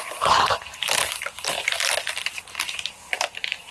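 Hands working black plastic drip-irrigation tubing onto a fitting: irregular plastic clicks and crinkly rustling.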